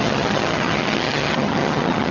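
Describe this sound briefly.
Steady outdoor city noise of street traffic.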